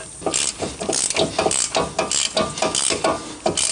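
Ratchet wrench clicking in quick, uneven runs of strokes, starting about half a second in, as a bolt at the front wheel hub is tightened.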